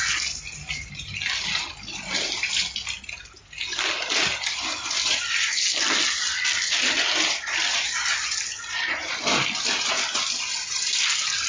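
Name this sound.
garden hose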